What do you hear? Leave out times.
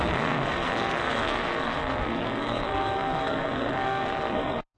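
Loud, distorted noise of a vehicle in motion, with voices in the first part.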